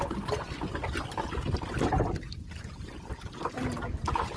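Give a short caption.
Water splashing and trickling, with irregular knocks over a low rumble.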